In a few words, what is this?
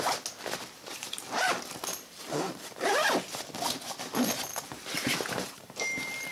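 zipper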